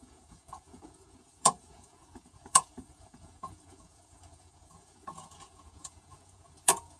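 Sharp clicks: three loud ones, the first about one and a half seconds in, the next a second later, and the last near the end, with fainter ticks between them.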